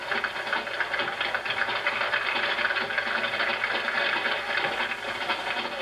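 Drum and bugle corps drum line playing a rapid snare-drum cadence, a dense fast rattle of strokes with no bugles sounding.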